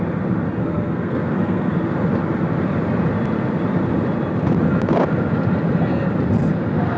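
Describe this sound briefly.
Steady road and engine noise heard inside a car's cabin while driving at highway speed.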